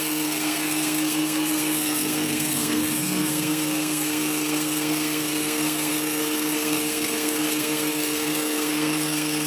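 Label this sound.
angle grinder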